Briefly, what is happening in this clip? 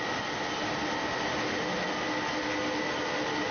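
Loud, steady drone of chemical-plant process machinery: an even roar with several constant whining tones on top, the strongest a high whine.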